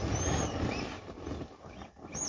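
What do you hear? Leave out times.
Inflatable vinyl bunny toys squeaking and creaking as they are squeezed and rubbed against each other to deflate them, with irregular high wavering squeals.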